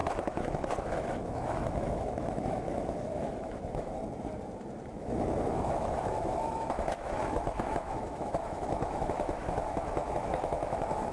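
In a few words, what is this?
paintball marker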